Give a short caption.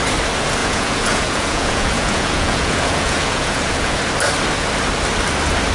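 Steady rain falling on a surface, an even hiss with now and then a sharper, louder drop.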